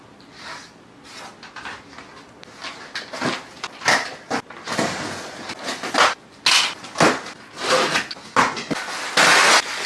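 A cardboard shipping box being handled and cut open: a run of scrapes, rustles and tearing sounds that grows louder, with the longest and loudest rip of cardboard about nine and a half seconds in.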